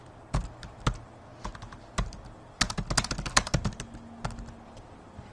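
Typing on a computer keyboard: irregular key clicks, with a quicker run of keystrokes in the middle.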